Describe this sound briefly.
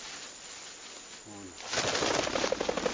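Crickets and insects buzzing steadily.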